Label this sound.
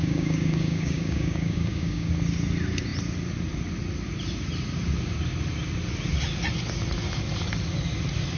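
vehicle engine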